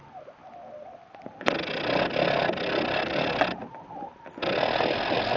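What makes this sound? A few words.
fishing reel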